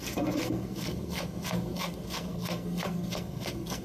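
Chef's knife chopping a peeled tomato on a wooden cutting board, the blade tapping the board in quick, even strokes about three a second.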